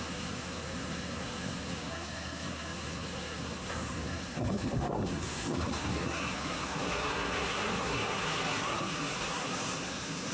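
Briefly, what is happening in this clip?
Kubota KX71-3 mini excavator's diesel engine running steadily under hydraulic work as the arm and bucket move, with a few clicks.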